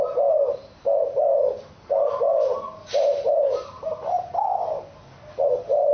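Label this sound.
spotted dove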